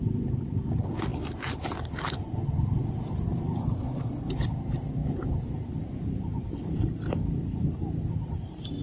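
Young macaques eating ripe mango: wet bites and chewing. There is a cluster of sharp smacking clicks about one to two seconds in, and a few single ones later.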